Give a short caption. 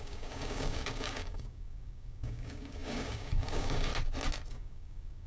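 A chef's knife slicing down through a block of kinetic sand, stroke after stroke.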